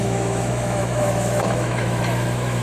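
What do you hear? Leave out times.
Bobcat E20 mini excavator's diesel engine running steadily with a low drone while the boom and bucket work.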